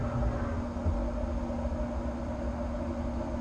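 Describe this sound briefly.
Steady machine hum holding two constant tones over a wavering low rumble, as from a running fan or motor close to the microphone.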